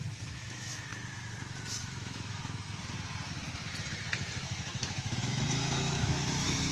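Motorbike engine running close by, growing louder about four and a half seconds in, over the steady sound of road traffic.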